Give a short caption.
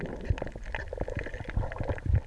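Water gurgling and sloshing close to the microphone.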